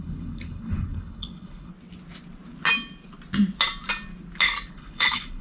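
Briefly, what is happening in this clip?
Metal spoons and forks clinking and scraping on ceramic plates as two people eat.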